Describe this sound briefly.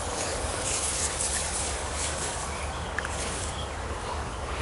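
Two European hedgehogs scuffling in the grass as they fight.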